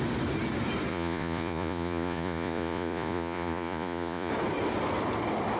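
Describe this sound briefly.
Steady low rumble of vehicle noise with no single event standing out.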